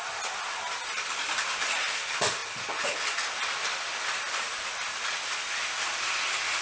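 Battery-powered Plarail toy trains running on plastic track: the steady whirring rattle of their small motors and gears, with light clicks as the wheels cross the track joints and one sharper click about two and a half seconds in.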